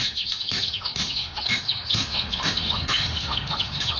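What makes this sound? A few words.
hammer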